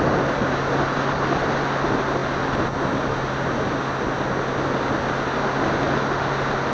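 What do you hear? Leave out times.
Seawind seaplane in steady flight, heard from a camera mounted on the aircraft: a constant drone from the motor and propeller under a heavy rush of wind over the microphone.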